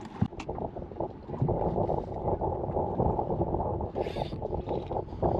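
Steady wind and sea noise aboard a fishing boat, thickening about two seconds in, with a few light clicks and a brief hiss from handling the rod and reel.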